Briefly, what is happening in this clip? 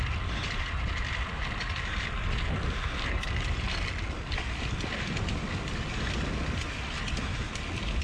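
Wind buffeting the microphone of a camera moving along a concrete path, a steady low rumble mixed with the hiss of wheels rolling over the concrete and a few faint clicks.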